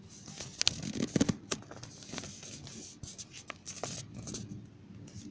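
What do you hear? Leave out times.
Scratchy, crackling rustle of the recording phone being handled close to its microphone.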